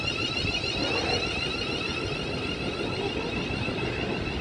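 Electric train at the station, its traction equipment giving a high whine that slowly rises in pitch over a steady rumble.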